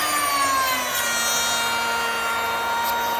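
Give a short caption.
Moonlight aluminium-body router, mounted under a woodworking machine's table, running at speed and cutting a profile along a wooden plank.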